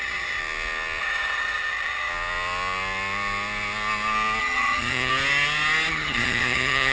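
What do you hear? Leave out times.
Derbi Senda moped's two-stroke engine under way.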